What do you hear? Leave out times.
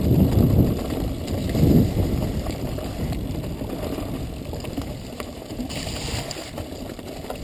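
Mountain bike descending a rough, leaf-covered dirt trail.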